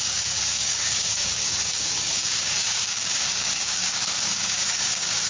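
Masala-coated paneer pieces shallow-frying in hot oil in a nonstick pan: a steady sizzle with fine crackling pops.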